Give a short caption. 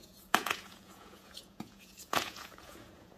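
Blocks of gym chalk crushed and crumbled in bare hands: irregular sharp crunches as pieces snap apart, with soft powdery crumbling between them.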